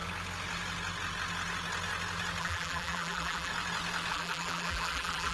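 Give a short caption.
1996 Ford F-350's 7.3 L Powerstroke turbo-diesel V8 idling steadily.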